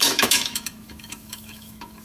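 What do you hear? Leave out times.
Metal clinks and knocks of a stainless steel band clamp being picked up and fitted around a centrifugal pump's casing flange, in small clusters with brief ringing after some strikes.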